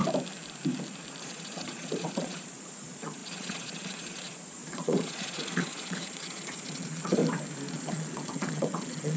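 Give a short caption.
Baitcasting reel being cranked to retrieve a topwater lure, with faint water lapping and small splashes and scattered light clicks and knocks.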